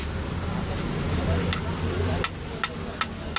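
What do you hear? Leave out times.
Large kitchen knife chopping through a block of paneer and striking the hard counter beneath: a couple of scattered sharp knocks.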